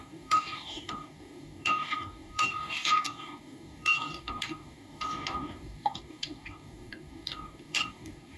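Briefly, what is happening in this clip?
Metal spoon whisking milk and yogurt starter in a porcelain bowl, clinking against the bowl's side.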